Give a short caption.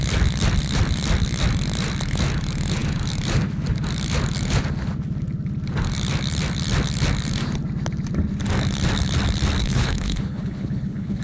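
Fly reel's click-pawl drag ratcheting rapidly as a hooked fish is played, stopping and starting several times.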